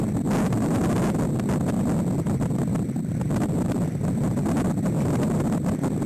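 Loud, steady wind rumble buffeting the microphone of a camera mounted just above the water on a racing sailboat, mixed with water rushing past the hull.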